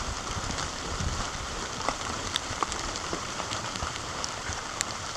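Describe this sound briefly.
Steady rain falling through woodland, an even hiss with scattered sharp ticks of drops landing close by.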